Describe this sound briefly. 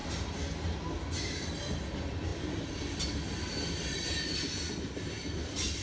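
Coal train's freight cars rolling past close by: a steady rumble and clatter of steel wheels on rail, with high-pitched wheel squeals several times.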